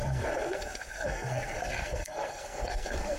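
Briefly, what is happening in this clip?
Underwater sound heard through a submerged camera: a diver's exhaled air bubbling and gurgling, with scattered clicks and knocks throughout.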